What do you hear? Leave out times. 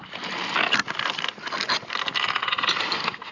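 Rushing, splashing water at the bow of a sailboat under way, mixed with wind on the microphone, with a few sharp clicks.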